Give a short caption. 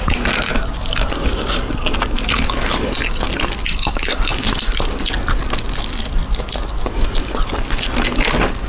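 Close-miked eating of spiced crayfish: shells cracking and crunching as they are peeled and bitten, with chewing, in a quick irregular run of clicks.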